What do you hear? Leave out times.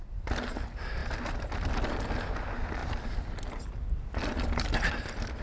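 Mountain bike riding fast down a dirt trail: tyres rolling and crunching over the ground and the bike rattling, with a heavy low rumble that drops away briefly a few times.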